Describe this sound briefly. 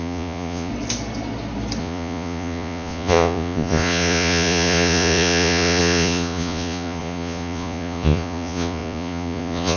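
Kitchen scissors snipping fresh herbs, heard as scattered faint clicks.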